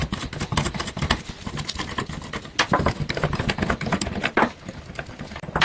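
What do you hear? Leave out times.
Hand tools undoing the nuts and bolts on the side frame of a 1950s Ransomes Ace Mk.2 push reel mower.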